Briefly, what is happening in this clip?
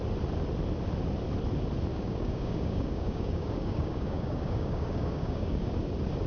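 Loud, steady rushing wind buffeting a small camera's microphone in flight: a dull, low roar with no clear engine pitch, unchanging throughout.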